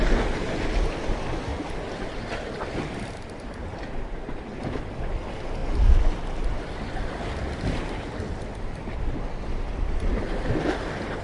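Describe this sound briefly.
Waves washing against jetty rocks, with several louder surges, and wind buffeting the microphone.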